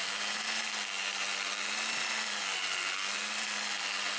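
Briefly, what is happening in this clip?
Corded electric drill running as it bores into sand.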